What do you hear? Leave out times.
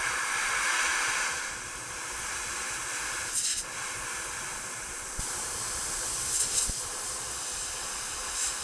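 Aztek A470 airbrush hissing steadily as it sprays paint, the air rushing louder in several short surges.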